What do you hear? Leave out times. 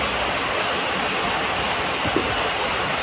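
Heavy rain pouring down as a steady, dense hiss.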